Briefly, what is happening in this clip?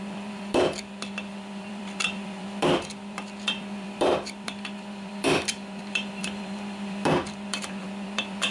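Hammer striking a screwdriver used as a drift against a three-jaw lathe chuck, driving out a stuck part that has just started to move.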